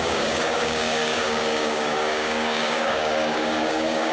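Several speedway motorcycles racing together, their 500 cc single-cylinder engines running at high revs in a steady drone with pitches that shift and overlap.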